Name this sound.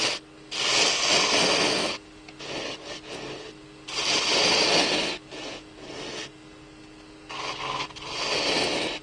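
wood lathe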